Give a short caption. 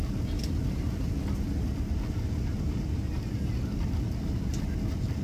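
Cabin noise of a Boeing 777-200 in motion, heard from a window seat: a loud, steady low roar of engines and airflow, with a faint steady hum above it.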